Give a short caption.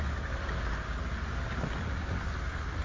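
Open-sided safari jeep driving over a rough dirt track, heard from inside: steady engine and road noise with a strong low rumble.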